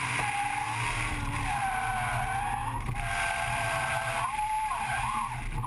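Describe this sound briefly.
Nissan S13's turbocharged RB30DET straight-six drifting with its tyres skidding, the engine revving up and down as the throttle is worked through the corners.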